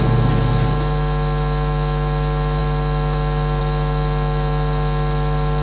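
Steady electrical mains hum with a stack of buzzing overtones, unchanging in level and pitch.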